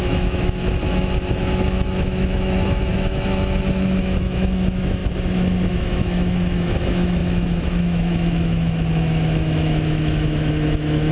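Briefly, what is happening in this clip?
Suzuki motorcycle engine heard over steady wind rush while riding, its note slowly falling as the bike rolls off and slows.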